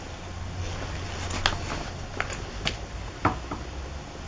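Fireworks being handled and turned over in the hands: a few scattered light taps and rustles of the card and plastic casings, over a low steady hum.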